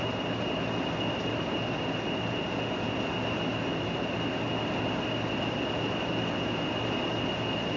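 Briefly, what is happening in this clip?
English Electric Class 40 diesel locomotive No. 345 idling, a steady high turbocharger whistle over the deep, even rumble of its diesel engine.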